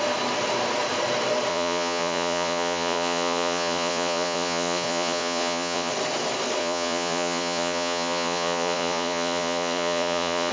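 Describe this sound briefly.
REMA DMGA 35 double-blade edging saw running with no board in it.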